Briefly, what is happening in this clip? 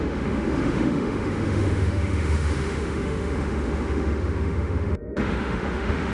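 MBTA commuter rail train passing close by.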